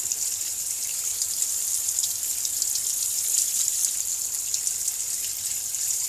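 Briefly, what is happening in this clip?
Water sprinkling from a watering can's rose head onto potted plants and potting mix: a steady hiss of spray with many small ticks of falling drops.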